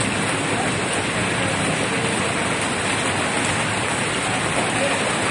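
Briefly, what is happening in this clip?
Steady rain falling: an even wash of noise with scattered small drop ticks, unbroken throughout.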